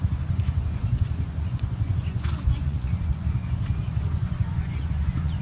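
Continuous low rumbling noise of wind buffeting the microphone outdoors, with a few faint short chirps above it.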